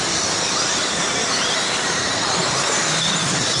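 Several radio-controlled dirt oval late model race cars running laps together, their motors giving a high whine that rises and falls as they go round.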